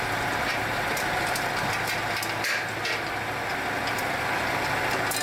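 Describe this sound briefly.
Steady hum of running workshop machinery with a low drone, with scattered light clicks and clinks from aluminium cooker bodies and small metal parts being handled.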